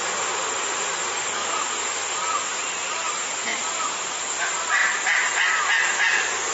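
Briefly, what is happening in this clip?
Snowy owl chick calling.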